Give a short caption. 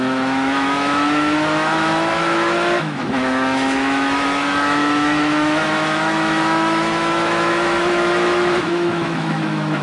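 BMW E36 M3 race car's straight-six engine, heard from inside the cabin, pulling hard with its pitch climbing through the gears.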